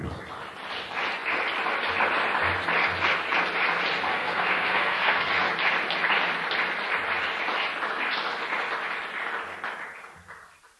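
Audience applauding, building over the first couple of seconds and dying away about ten seconds in.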